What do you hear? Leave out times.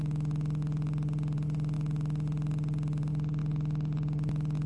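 Steady electrical hum on the recording, low and unchanging throughout, with no crash or engine sound heard.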